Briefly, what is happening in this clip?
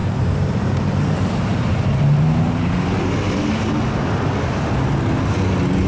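Heavy road traffic with a diesel truck engine pulling away, its pitch climbing several times in steps as it runs up through the gears.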